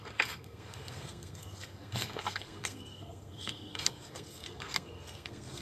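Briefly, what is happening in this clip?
Pokémon trading cards being handled: scattered short rustles, flicks and light taps as cards are slid through the hands and laid on a table.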